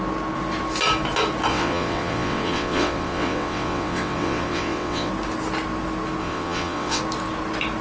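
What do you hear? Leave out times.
Salted peanuts tipped from a metal tin into the mouth and chewed: scattered crisp clicks and crunches.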